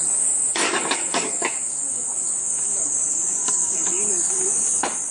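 A piece of wood striking the front visor of a replica Arai motorcycle helmet on a mannequin head: a quick cluster of sharp knocks about a second in, then a couple of faint clicks. A steady high insect chirring runs throughout.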